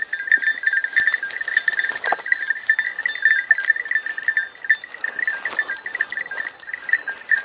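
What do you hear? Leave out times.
Small bell on a hunting hound jingling steadily as the dog works through the brush.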